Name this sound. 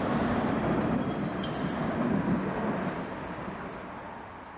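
metro train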